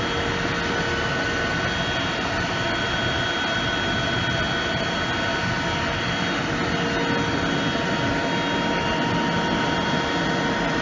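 Mikron UME 560 universal milling machine powered up and running: a steady mechanical hum and whine with several held tones, one higher tone dropping out and another coming in about halfway through.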